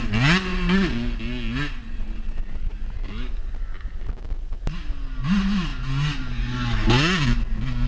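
Dirt bike engine revving up and dropping back again and again as it accelerates and shifts on a woodland trail, in two loud spells at the start and again from about five and a half seconds in, with a quieter stretch between. A steady low wind rumble on the microphone runs underneath.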